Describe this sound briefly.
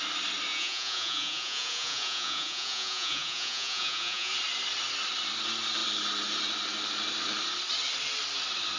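Corded rotary tool with a cutoff wheel grinding through a transformer's steel core, a steady high whine that dips and recovers in pitch as the wheel bites into the metal.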